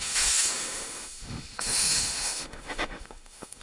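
Tyre-repair insertion tool forcing a sticky rubber string plug into the puncture of a motorcycle's rear tyre with twisting pressure. It makes a soft, uneven scraping and rubbing of rubber, with a short click nearly two seconds in.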